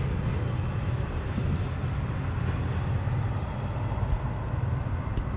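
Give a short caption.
Tail end of a double-stack intermodal freight train rolling past on the rails.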